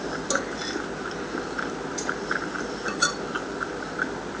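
A person chewing a mouthful of food close to the microphone: soft, faint wet mouth clicks, with a fork touching the plate now and then.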